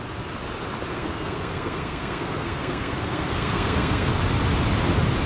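Sea waves washing: a steady rushing surf noise that slowly grows louder.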